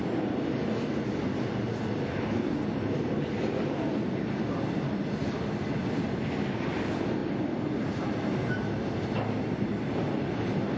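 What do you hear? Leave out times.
EWS Class 66 diesel locomotive, with its EMD 12-cylinder two-stroke engine running, passes close by hauling a coal train.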